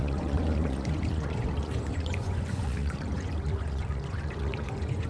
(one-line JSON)
{"title": "Soldiner Kiez, Wedding, Berlin, Deutschland - At the small river Panke, Berlin - Water sounds and aircraft passing by", "date": "2012-11-10 12:40:00", "description": "Plätschernde Panke, überlagert vom Geräusch eines Flugzeugs.", "latitude": "52.56", "longitude": "13.38", "altitude": "46", "timezone": "Europe/Berlin"}